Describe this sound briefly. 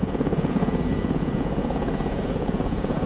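Firefighting helicopter flying low overhead.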